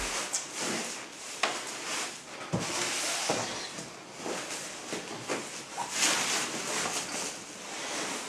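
Large plastic protective bag rustling and crinkling as it is lifted and bunched up, in swells that come and go, with a few short sharp clicks in the first half.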